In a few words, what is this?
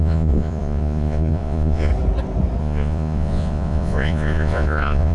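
car interior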